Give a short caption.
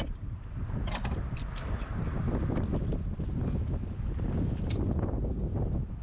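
Strong wind buffeting the microphone, with scattered clicks and knocks from a key working a door lock.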